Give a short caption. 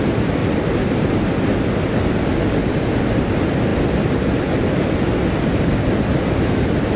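Water pouring over a concrete weir into a river pool: a loud, steady rush of falling water.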